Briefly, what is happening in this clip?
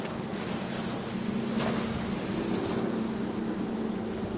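Outboard-powered center-console boats running through choppy water: a steady engine drone with rushing spray and waves, and wind on the microphone.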